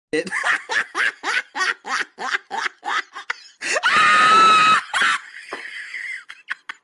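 Rhythmic laughter, a quick run of 'ha-ha' pulses about four or five a second, breaking about three and a half seconds in into a loud, high held shriek lasting about a second.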